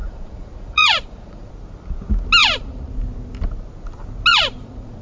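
Elk calling: three short, high whistled calls, each sliding down in pitch, about a second and a half apart.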